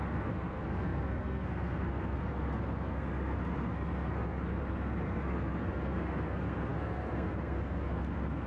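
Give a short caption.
Steady, unbroken drone of jet engines and rushing air in the passenger cabin of an Airbus A319 in cruise, heard from a seat.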